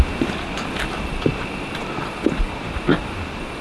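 A few faint footsteps on dry dirt, four soft steps about a second apart and unevenly spaced, over a quiet outdoor background.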